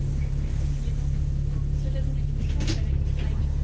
Bus ride
Captured a bit of a bus journey on a single decker out of town... sat towards the back to focus on engine noise but still reasonably busy. Faint background sound of automated announcements before each stop and doors opening / closing. Voice Recorder Pro with Samsung Galaxy S8 internal mics > Adobe Audition.